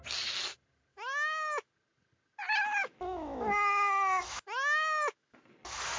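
Cat meows, several drawn-out calls one after another, each rising then falling in pitch, laid on as the voice of a zombie-cat puppet. A short hiss comes just before them.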